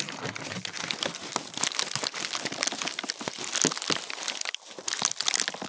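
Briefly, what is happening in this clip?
A paper lantern and a tinsel garland being rubbed and crinkled right against a binaural microphone, making dense, irregular crackling and rustling in stretches with short pauses.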